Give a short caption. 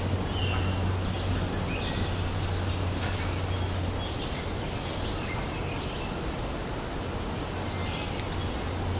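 A steady, high-pitched insect chorus of crickets or cicadas, held at two pitches, with scattered short chirps.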